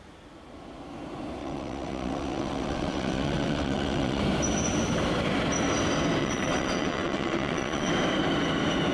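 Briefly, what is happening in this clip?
Madrid Metro Serie 8400 train arriving at the platform.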